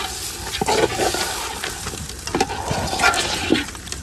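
Spatula stirring and scraping through thick, sizzling duck-and-rice khichuri in a metal pot over a fire, with several sharp knocks of the spatula against the pot.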